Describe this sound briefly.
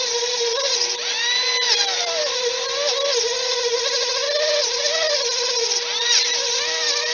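High-speed rotary tool running steadily, its bit grinding metal from the intake port of a motorcycle cylinder head during porting.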